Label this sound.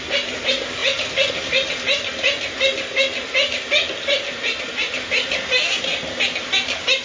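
parrot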